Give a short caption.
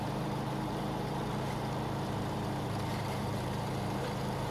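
Lawn mower engine running at a steady, unchanging speed.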